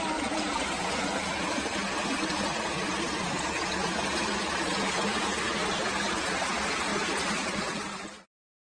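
Shallow stream running over rocks: a steady, even rush and trickle of water that fades out near the end.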